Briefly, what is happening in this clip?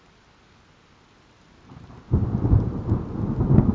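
A long roll of thunder.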